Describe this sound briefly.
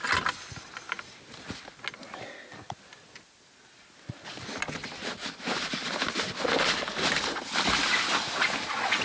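ARB roll-out vehicle awning being opened: after a few knocks and clicks at its cover.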